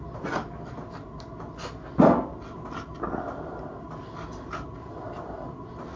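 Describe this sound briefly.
Stanley knife blade scraping and slicing through the edge of a paper gasket, run along a metal cylinder cover: faint scratching with a few sharp clicks.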